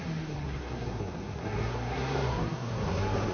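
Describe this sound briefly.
Kawasaki 650 engine of a small aluminium jet boat running hard through turns.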